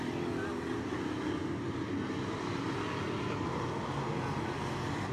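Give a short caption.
Several dirt-track late model race cars with steel-block V8 engines running around the oval together, a steady layered engine drone that holds at one level.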